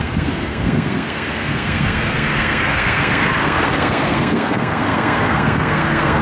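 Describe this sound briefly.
Cars and SUVs driving past one after another, the tyre noise swelling as each goes by.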